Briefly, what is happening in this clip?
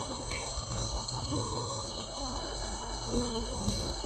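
Crickets chirring steadily in a regular pulsing rhythm.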